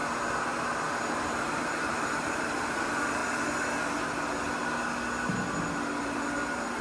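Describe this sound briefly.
1950s Airway Sanitizor Model 66 canister vacuum cleaner running steadily, its motor giving a fairly quiet, even tone as the floor brush sucks across a floor.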